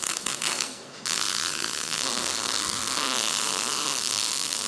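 MIG welding arc crackling on the steel ammunition rack. A few short crackling starts in the first second are followed by a steady crackle from about a second in.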